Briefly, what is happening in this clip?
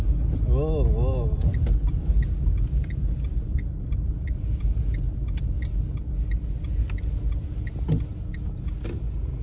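Car cabin noise while driving.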